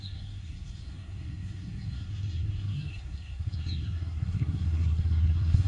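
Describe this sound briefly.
Small birds chirping in short calls over a steady low rumble.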